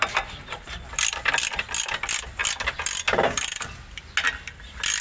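Ratchet wrench clicking in short strokes as it turns a bolt into the threaded puller hole of a Toyota Innova's rear brake drum, jacking the drum off the hub. A duller thud comes about halfway through.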